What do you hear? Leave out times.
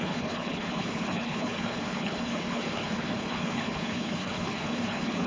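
Fire engine's pump engine running at a steady speed while it supplies hose lines, with the rush of water streams spraying from the nozzles.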